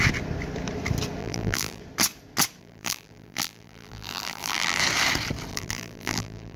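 Pneumatic coil roofing nailer firing five nails into asphalt shingles in quick succession, about two sharp shots a second. A brief rustle follows.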